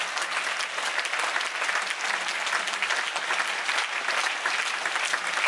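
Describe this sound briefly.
A theatre audience applauding steadily: the dense, even clapping of many hands.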